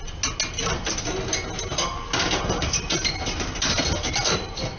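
African grey parrot moving about its wire cage, making irregular light clicks and taps.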